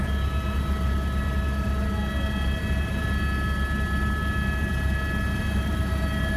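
Helicopter cabin noise in flight: a steady, loud low rotor-and-engine drone with a constant high whine on top.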